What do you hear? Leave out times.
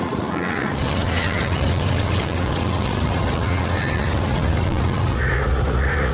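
Steady hiss of kofta curry simmering in a wok.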